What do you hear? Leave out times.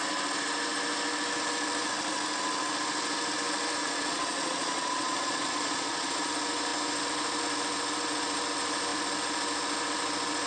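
Singer 401G gear-driven, rotary-hook sewing machine running at a steady speed as it stitches a test seam through fabric, its hum rising in pitch as it winds up at each start.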